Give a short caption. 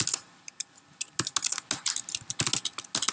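Typing on a computer keyboard: quick runs of key clicks.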